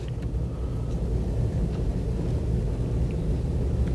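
A steady low rumble with a few faint clicks and no speech.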